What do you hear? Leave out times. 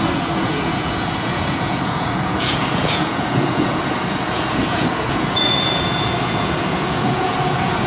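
Tokyo Metro Ginza Line 1000-series train running through a tunnel, heard from inside the lead car: a steady rumble of wheels on rail.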